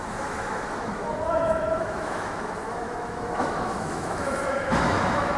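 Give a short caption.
Indoor ice hockey rink during play: unintelligible voices of players and spectators echoing in the hall, with scattered knocks and scrapes from sticks, puck and skates.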